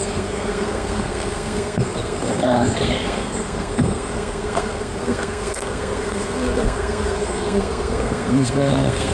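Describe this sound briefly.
Honeybees buzzing steadily around an opened hive, a continuous hum from the mass of the colony.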